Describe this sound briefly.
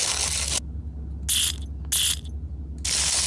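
Close-up crinkling and rustling of thin paper wrapping as small toys are unwrapped.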